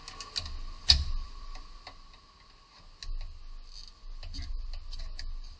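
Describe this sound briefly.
Hand tools clicking and knocking on the metal of a car's front suspension at the lower control arm: scattered irregular clicks.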